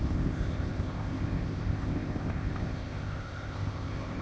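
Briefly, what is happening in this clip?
Motorcycle riding at a steady speed: its engine running evenly under a low, continuous rumble of wind and road noise.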